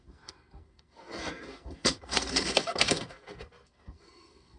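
Knife blade slitting the tape on a cardboard mailing box, with cardboard scraping and rustling in two stretches and a few sharp clicks as the box is handled.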